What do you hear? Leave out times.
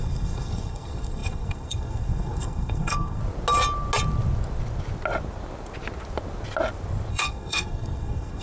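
Someone eating.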